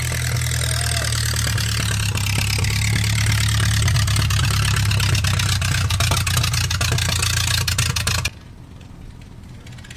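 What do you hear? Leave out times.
Custom and hot rod car engines running at low speed as the cars roll past one after another, a low, steady exhaust rumble.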